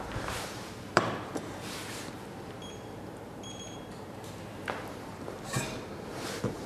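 A few light metallic knocks and clinks of a stainless steel mesh sieve against the rim of a stainless steel stock pot as it is handled and lifted off. A faint steady hiss runs underneath, and two faint short beeps come midway.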